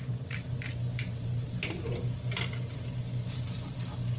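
Cooked black pasta tipped from a plastic colander into a frying pan of shrimp and squid and turned with a spatula: scattered soft knocks and clacks against the pan over a steady low hum.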